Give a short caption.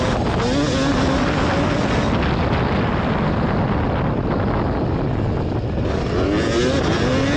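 Yamaha WR250 two-stroke dirt bike engine running hard under load.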